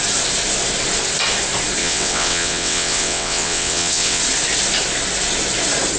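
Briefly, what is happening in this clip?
Bathroom sink tap running steadily into the basin.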